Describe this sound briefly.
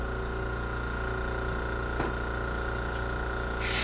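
Air compressor running with a steady drone.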